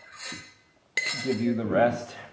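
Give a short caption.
Forks clinking and scraping on dinner plates, with a stainless steel serving pot knocked and handled as food is dished out, in a series of irregular clinks.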